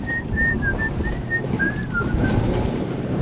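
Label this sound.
whistling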